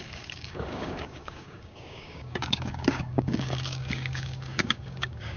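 Scraping, crinkling and clicking of things being handled and cleared out of a car's seats and floor.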